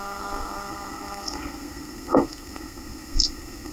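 Two faint, brief clicks in a quiet room: a low knock a little over two seconds in and a short high tick about a second later, over a faint steady hum in the first second and a half.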